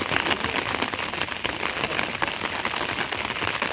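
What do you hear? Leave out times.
Steady rain falling, a dense even hiss of many fine drops.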